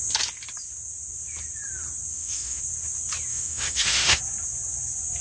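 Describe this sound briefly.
A steady, high-pitched buzz of an insect chorus, with several sharp cracks and rustles and a few faint bird calls.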